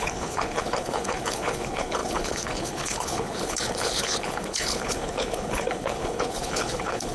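Close-up chewing of a sticky glutinous-rice meat dumpling (zongzi), with many small, irregular wet mouth clicks and smacks. A louder bite comes near the end.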